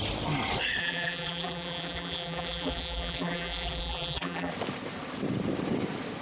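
Insects singing outdoors: a steady, high-pitched trill. A low background rumble underneath cuts off abruptly about two-thirds of the way through.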